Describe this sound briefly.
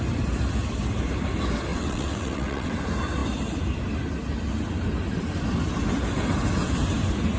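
Florida East Coast Railway freight train's trailer-carrying cars rolling past: a steady rumble of steel wheels on the rails.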